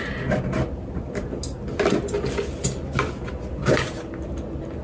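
Cardboard gift box being handled and opened: soft rustling and scraping of card and paper, with a few light knocks about two, three and four seconds in.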